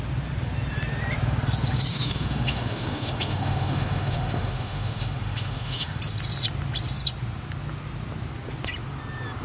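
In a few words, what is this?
monkey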